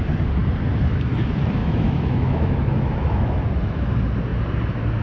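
Steady low rumble of wind buffeting a body-worn camera's microphone, with no distinct events.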